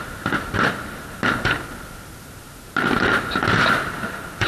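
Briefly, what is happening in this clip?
Fireworks display: aerial shells bursting one after another in an irregular string of bangs.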